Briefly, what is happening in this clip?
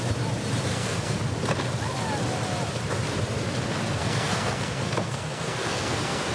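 Wind buffeting the microphone over surf and choppy water, with a boat's outboard engine running underneath as the hull runs through the waves. The wind noise comes in gusts.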